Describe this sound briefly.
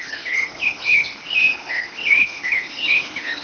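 Forest birds chattering in bouts of quick, high chirping notes over a faint, steady high insect buzz.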